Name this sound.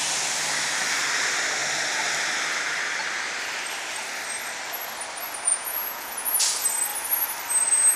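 road traffic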